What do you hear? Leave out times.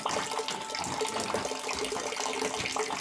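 Grape juice pouring in a thin stream from a wooden press spout and splashing steadily into a vessel below.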